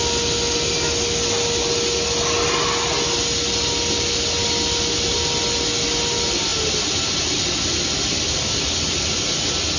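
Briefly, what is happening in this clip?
Loud, steady hiss of compressed air rushing through blasting equipment.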